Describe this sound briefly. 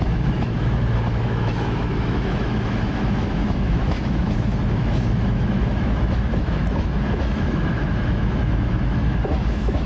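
CrossCountry Voyager diesel-electric multiple unit running through, its underfloor diesel engines droning steadily under the rumble of the wheels on the rails, with a few clicks over the track joints.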